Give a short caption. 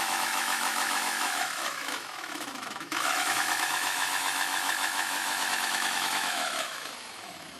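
Stanley electric jigsaw cutting a polycarbonate sheet, the blade buzzing through the plastic.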